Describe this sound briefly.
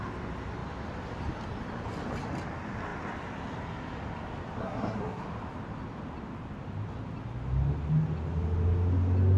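City street traffic noise: a steady wash of passing cars on the road.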